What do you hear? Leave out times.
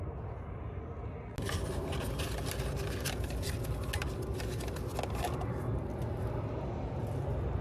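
A steady low rumble.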